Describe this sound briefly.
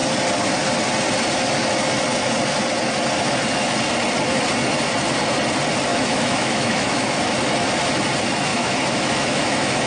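NF 280 corn peeling and polishing machine running steadily while dehulling corn kernels, an even, unchanging machine noise.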